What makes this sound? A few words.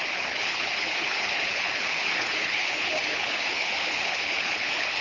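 running water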